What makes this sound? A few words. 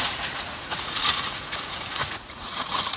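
dry leaves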